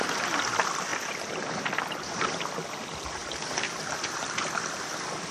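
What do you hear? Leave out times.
A small brook running and trickling down among beach cobbles, where it sinks into the stones and flows on out of sight beneath them.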